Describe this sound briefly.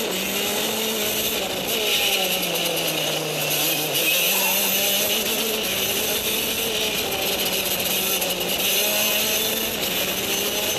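Racing kart engine heard from on board, running hard with its pitch falling and rising as the kart slows and accelerates around the circuit.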